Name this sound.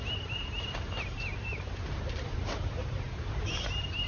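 bird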